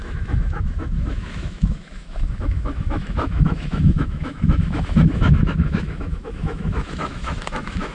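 A hound panting close by, in quick, irregular breaths.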